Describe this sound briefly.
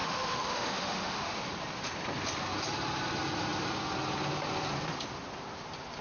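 A car's engine running as it pulls up and idles.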